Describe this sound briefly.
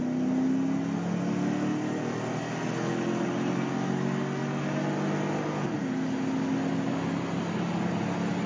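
V8 car engine accelerating hard at full throttle, heard from inside the cabin.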